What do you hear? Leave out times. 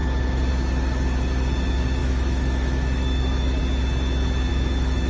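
Fire trucks' engines running steadily at the scene, a continuous heavy hum with steady whines on top.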